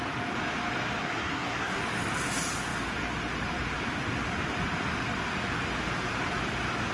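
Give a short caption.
Car wash tunnel equipment running: water spraying and pouring down from an overhead spray arch in a steady rush, with a faint steady whine underneath.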